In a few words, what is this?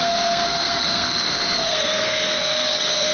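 robot fan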